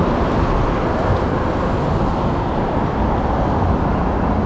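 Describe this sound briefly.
Steady wind and road rumble on the microphone of a moving electric scooter.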